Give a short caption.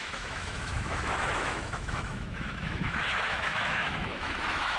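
Wind rumbling on the microphone while skiing fast downhill, with edges sliding and carving across packed snow in hissing surges.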